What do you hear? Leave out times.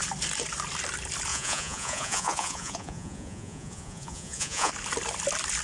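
Gritty dry blocks crumbled by hand into a bucket of water: a crunchy crumbling, with grit and lumps falling and splashing into the water. It comes in bursts with a few short pauses.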